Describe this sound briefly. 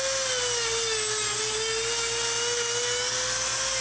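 Corded rotary tool grinding a dog's toenails: a steady motor whine whose pitch dips and recovers several times.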